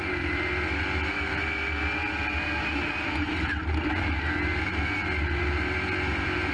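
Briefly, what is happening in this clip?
V8 crate engine of a dirt late model race car, heard from inside the cockpit running hard at race speed. The engine note is loud and steady.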